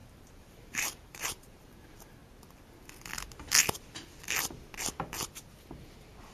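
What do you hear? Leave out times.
Nail file rasping across a fingertip in short, irregular strokes that come in several bursts with pauses between, filing off the excess of a stick-on nail strip folded over the nail's edge.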